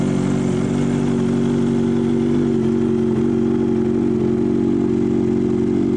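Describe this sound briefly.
Kawasaki Ninja H2's supercharged inline-four idling steadily through a Vandemon aftermarket exhaust, really loud.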